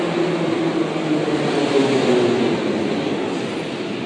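Metro train running at the station: a loud, steady rumble with a low hum, beginning to fade near the end.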